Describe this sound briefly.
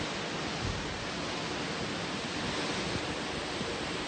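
Sea water rushing and churning along the hull of a cruise ship under way, a steady heavy hiss with wind buffeting the microphone.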